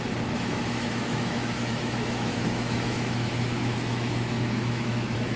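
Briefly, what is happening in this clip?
Steady low hum with a constant hiss from running aquarium equipment such as a pump and filter, unchanging throughout.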